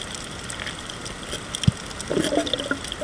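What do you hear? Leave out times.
Underwater sound on a coral reef: a constant faint crackle of small clicks, with a few short bubbling, gurgling bursts.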